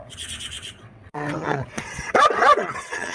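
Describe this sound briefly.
Dogs barking.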